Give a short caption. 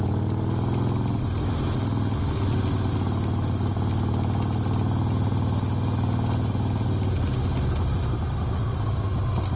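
Harley-Davidson Sportster 1200's air-cooled V-twin engine running under way.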